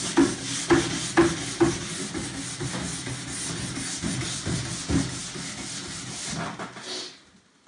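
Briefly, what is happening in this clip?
Nylon brush scrubbed back and forth along a cross-country ski base, brushing off glide wax that has dried white.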